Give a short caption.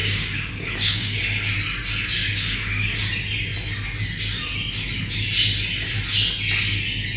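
Many small birds chirping and chattering together in a dense, irregular stream of short high chirps, over a steady low hum.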